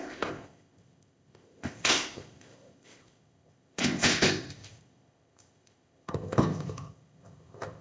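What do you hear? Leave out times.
Crushed ice being shaken and knocked out of a glass blender jar onto a plate.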